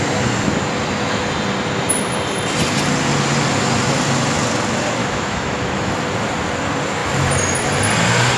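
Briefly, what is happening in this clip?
Steady hum of city road traffic.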